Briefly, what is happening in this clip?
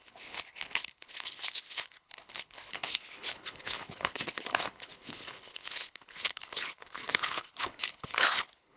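Paper wrapping being torn and crumpled by hand, with irregular crackling rips throughout.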